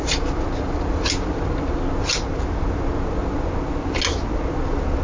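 Hockey trading cards being slid one at a time from the front of a stack to the back, each card giving a short, sharp swish: four swishes, the first three about a second apart and the last after a longer gap. A faint steady low hum lies underneath.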